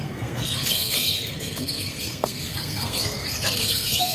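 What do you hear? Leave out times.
Many small birds chirping continuously in a dense, high-pitched chatter.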